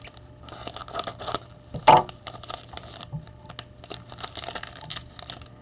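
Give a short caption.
Cellophane wrapper of a trading-card cello pack crinkling and tearing as it is opened by hand.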